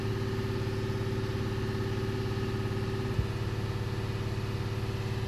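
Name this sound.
machine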